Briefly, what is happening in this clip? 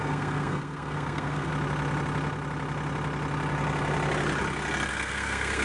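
Yanmar 3TNV84T three-cylinder turbo diesel in a John Deere 7500 E-Cut mower running steadily.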